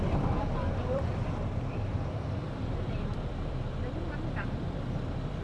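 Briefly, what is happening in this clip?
Steady low rumble and road noise of a moving vehicle, with people talking in the background.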